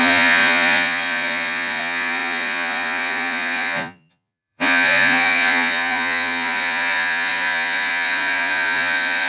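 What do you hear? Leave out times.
Parkside 20 V cordless circular saw running and cutting through a board, its motor under load on a nearly flat battery. The saw is heard in four long stretches broken by three short silences.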